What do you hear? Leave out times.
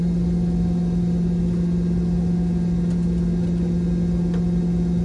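Inside the cabin of a Boeing 717-200 taxiing on the ground: its rear-mounted Rolls-Royce BR715 turbofans running at idle, a loud, steady drone with a strong low hum.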